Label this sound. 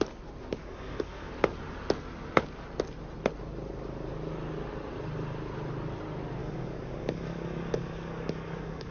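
footsteps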